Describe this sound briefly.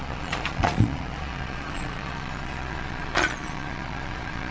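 Zetor Forterra 140 HSX tractor's four-cylinder diesel engine running steadily, powering the trailer-mounted loading crane as logs are unloaded.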